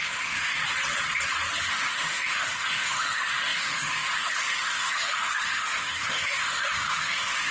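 Steady, even hiss of room background noise, like water running, with a few faint ticks.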